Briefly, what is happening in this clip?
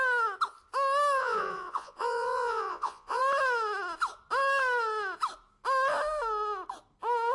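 Baby crying.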